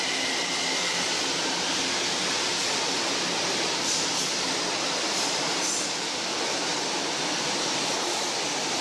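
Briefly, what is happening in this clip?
São Paulo Metro J-fleet electric train pulling out of an underground station.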